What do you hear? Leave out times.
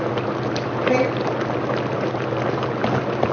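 Pot of curried long squash stew simmering on an induction hob: a steady fine crackle of small bubbles popping over a low steady hum.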